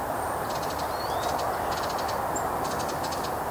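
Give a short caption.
Steady rushing of a small creek.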